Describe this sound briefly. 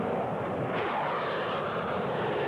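Loud, steady rush of jet noise from Royal Navy Sea Vixen and Scimitar fighters, twin Rolls-Royce Avon turbojets each, flying low in formation.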